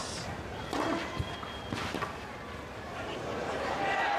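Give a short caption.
Tennis rally on clay.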